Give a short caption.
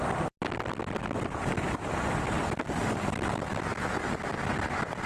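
Steady rush of road and wind noise from a moving car, with wind buffeting the microphone.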